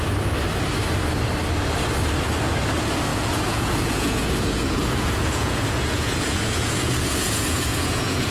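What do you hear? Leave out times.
Freight train cars rolling past: a steady low rumble of steel wheels on rail from double-stack container cars and trailer-carrying flatcars going by.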